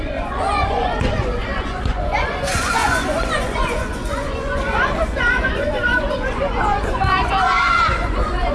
Streliška ulica, Ljubljana - kids on school yard
kids playing on school yard at Streliška ulica.
(Sony PCM-D50, DPA4060)
Ljubljana, Slovenia, 7 November 2012